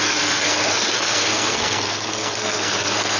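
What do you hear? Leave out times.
Bissell upright vacuum cleaner running over a rug and sucking up a pile of confetti, the pieces rattling up through the nozzle.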